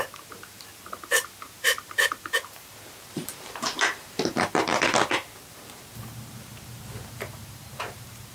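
A few light clicks and taps of handling, then several loud hissing bursts of compressed air from a blow gun, used to inflate a rubber handlebar grip so it slides onto the bar.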